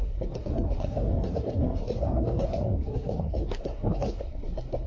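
A ridden horse's hoofbeats on a dirt track at speed, heard from the saddle, over heavy wind buffeting on the microphone.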